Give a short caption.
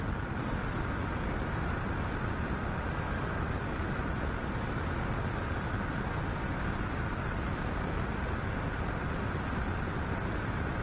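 Wind noise and the Yamaha Tracer 700's parallel-twin engine held at full throttle at top speed, about 190 km/h in sixth gear: a loud, steady rush with a faint, steady engine tone underneath.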